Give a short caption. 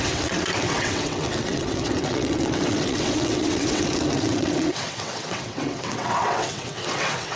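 Thick curry gravy simmering in a nonstick pan and being stirred and scraped with a plastic spatula.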